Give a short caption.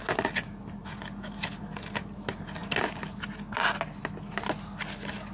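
Sticky glue slime being kneaded and pulled by hand in a plastic bowl: scattered wet clicks and pops, a few of them sharper and louder, from the slime sticking to and coming off the fingers. The slime is still too sticky, not yet fully set by the borax.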